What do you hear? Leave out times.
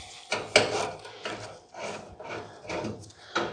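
Woven stainless steel grill mesh being handled and fastened into the grill's black surround.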